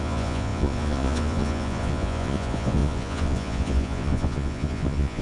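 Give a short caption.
A 4x4 vehicle's engine running steadily as it drives slowly along a rough, rocky dirt track, with knocks and rattles from the bumps.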